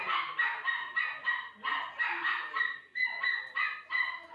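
Shih Tzu puppy yipping over and over in short, high-pitched cries, about three a second.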